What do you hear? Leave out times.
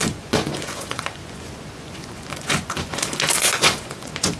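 Hands kneading, stretching and folding fluffy slime, giving irregular sticky crackles and pops.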